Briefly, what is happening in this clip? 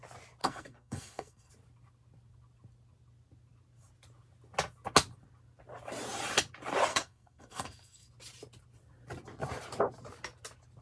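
A sliding paper trimmer is handled on the desk, with a few sharp plastic clacks as it is set down over the sheet.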